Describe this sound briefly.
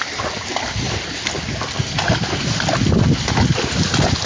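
A horse's hooves splashing through shallow floodwater and mud at a walk, in an uneven rhythm.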